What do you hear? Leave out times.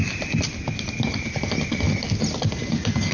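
Small clicks and taps as fingers handle a mini tyre pump and the valve stem of a motorcycle's front tyre.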